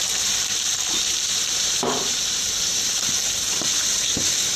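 Potato masala sizzling with a steady hiss in a frying pan as a little water is poured in, then stirred and mashed with a wooden spatula that knocks on the pan three times, about two seconds in and twice near the end.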